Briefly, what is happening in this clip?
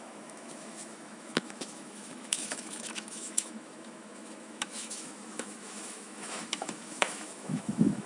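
Irregular sharp clicks and short rustles of a phone being handled and moved.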